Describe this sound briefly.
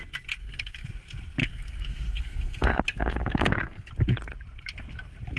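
Underwater ambience picked up through a sealed action-camera housing: a low rumble of moving water with scattered sharp clicks and crackle.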